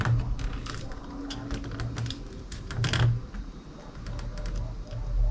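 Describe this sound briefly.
Irregular small clicks and taps of scale-model seat parts being handled and worked with a small screwdriver.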